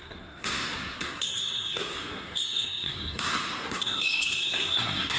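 Badminton doubles rally: rackets cracking against the shuttlecock about once a second, each hit echoing in the hall, with players' shoes squeaking sharply on the court floor between the hits.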